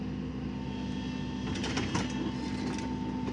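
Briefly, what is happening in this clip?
Heavy diesel construction machine running steadily, with a whine that comes and goes and repeated metallic clanks and squeaks.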